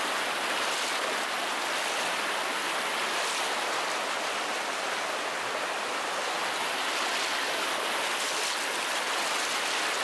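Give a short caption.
Rushing mountain river water, a steady loud rush heard close up as booted legs wade through the current.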